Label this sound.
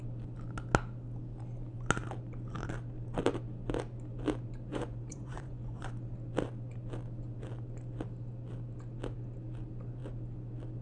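chewing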